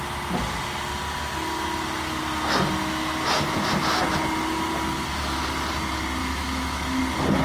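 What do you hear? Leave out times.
Terex/Yanmar TC125 tracked excavator running steadily while working.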